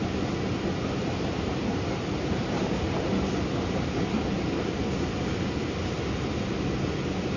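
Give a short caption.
Long Island Rail Road C3 bi-level passenger coach running at speed, heard from inside the car as a steady noise of wheels and running gear on the rails.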